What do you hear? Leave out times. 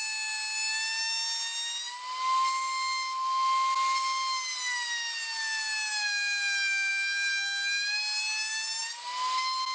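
Table-mounted router running at speed with a high whine, its pitch sagging again and again as the flush-trim bit cuts the melamine-faced chipboard along the template.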